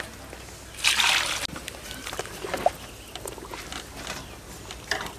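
Fish dropped into a large pot of hot water, a splash about a second in, then a few faint sloshes and drips.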